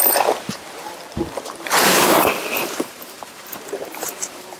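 Rustling and brushing as earrings are handled and put on, with a few small clicks. Three short rustles stand out: one at the start, a louder one about two seconds in, and one at the end.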